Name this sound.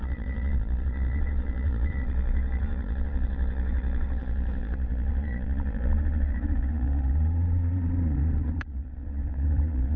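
motorcycle engine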